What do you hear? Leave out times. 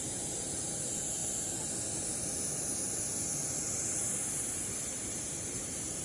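Steady whine and rush of a jet aircraft's turbine running on the apron, with a strong high hiss.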